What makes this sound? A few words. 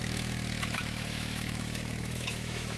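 ATV engine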